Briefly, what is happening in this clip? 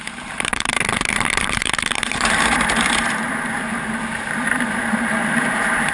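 Car wash sounds over a steady machine hum.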